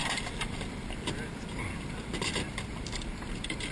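Light clicks and clinks of fishing tackle being handled in a boat, a few scattered strikes over a low steady rumble.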